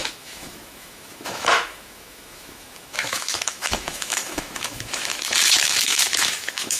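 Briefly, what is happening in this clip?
Plastic booster pack wrapper of Pokémon trading cards crinkling and tearing as it is opened.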